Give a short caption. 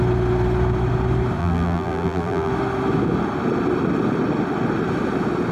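Diesel farm tractor engine running steadily under load while pulling a disc plough through flooded paddy mud, a continuous drone with one held tone that wavers slightly in pitch.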